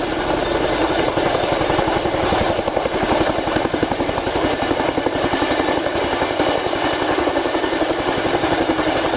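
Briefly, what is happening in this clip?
CH-47 Chinook tandem-rotor helicopter with twin turboshaft engines hovering low and coming in to land, its rotors making a loud, steady, rapid chop.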